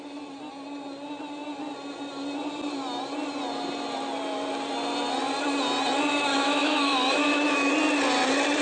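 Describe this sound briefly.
Electric motors and gear drives of RC tracked snow vehicles, a Kyosho Blizzard SR and a Dickie Snowking toy groomer, whining as they drive through snow. The pitch rises and falls with the throttle.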